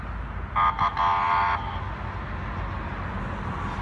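A vehicle horn sounds about a second in, two quick toots and then a longer blast, over a steady rumble of road traffic.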